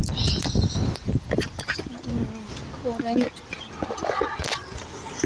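Irregular knocks and rustles of a hand-held camera being carried while walking, with a faint distant voice about one and a half to two and a half seconds in.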